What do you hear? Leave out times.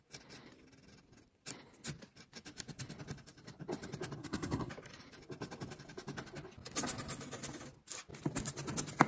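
Steel bench chisel paring wood off a tenon, each stroke a scraping, crackling slice as a shaving curls off.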